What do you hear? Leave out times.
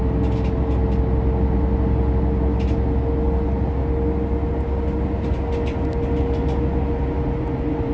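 Cabin noise of a Kravtex-Kühne Credo Econell 12 Euro VI low-floor bus under way: a steady low engine and road drone with a steady whine over it, and light scattered clicks and rattles.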